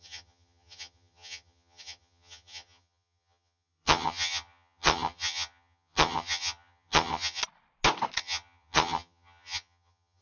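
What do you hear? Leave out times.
Rock Island All Gen 12-gauge pump-action shotgun being loaded by hand: sharp metallic clicks as shells are pushed one after another into the tube magazine, coming in clusters with pauses between them.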